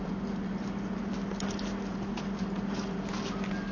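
Footsteps on a concrete plaza, a scatter of short sharp taps, over a steady low hum.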